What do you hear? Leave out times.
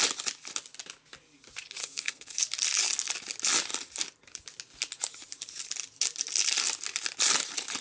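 Foil trading-card pack wrappers crinkling and tearing as packs are ripped open and handled, in irregular bursts of rustling.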